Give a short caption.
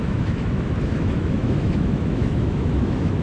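Wind buffeting the microphone in a steady low rumble.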